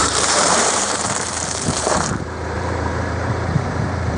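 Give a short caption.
Car running at a slow crawl, its engine humming steadily, while its tyre crushes small packages and boxes with a series of sharp cracks and crunches.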